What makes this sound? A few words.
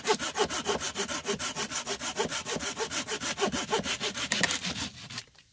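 hand saw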